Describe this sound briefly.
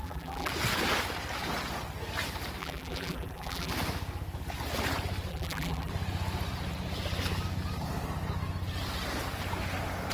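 A steady low engine hum runs under irregular noisy surges of wind buffeting the microphone and surf washing in.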